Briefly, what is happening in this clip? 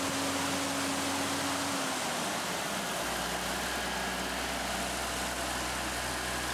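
The diesel engine of a 1986 Ford LTL 9000 dump truck, a yellow Caterpillar, running at idle.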